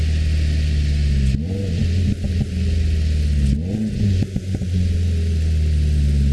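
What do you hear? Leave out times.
2015 Subaru WRX's turbocharged 2.0-litre flat-four with a muffler-delete axle-back exhaust, heard from inside the cabin while driving.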